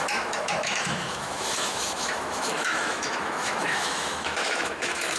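Scattered metal clicks, clinks and scrapes from a 1953 Blue Point brake flaring tool being handled in a vise as its yoke and screw handle are worked off a freshly flared brake line, with a quick cluster of sharper clicks near the end.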